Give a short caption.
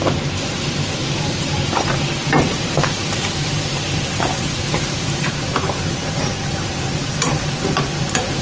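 Rounds of pişi dough deep-frying in hot oil in a frying pan, sizzling steadily.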